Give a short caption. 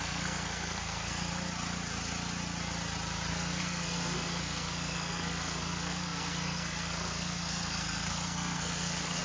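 Pressure washer running steadily: a constant motor hum under the hiss of its water jet spraying.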